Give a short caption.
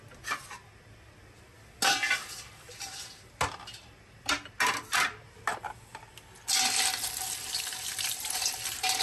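A few clinks and knocks from a stainless steel colander being handled.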